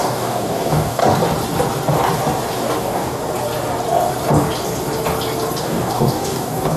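A few soft, irregular taps and knocks over a steady background hiss, from small makeup items being handled and set down.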